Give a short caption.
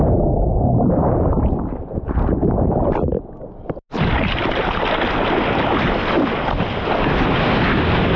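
Whitewater rushing and splashing past a surfboard riding a breaking wave, with wind buffeting the microphone.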